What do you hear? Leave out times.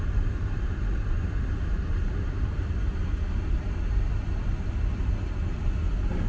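Steady cabin noise of a Boeing 777-300ER airliner: a deep, even rumble from the engines under a constant hiss.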